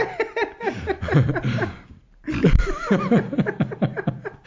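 Men laughing, breaking off for a moment a little past two seconds in, then laughing again.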